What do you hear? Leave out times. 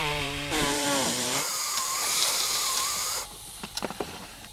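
A person blowing their nose hard into a tissue.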